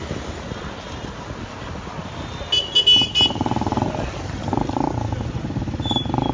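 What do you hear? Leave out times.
Street traffic heard from a moving motorcycle: engine and road noise with other motorbikes and cars around.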